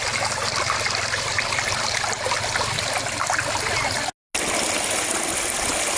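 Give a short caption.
Flash-flood rainwater rushing down a desert wadi and pouring over a low rock ledge in a broad cascade.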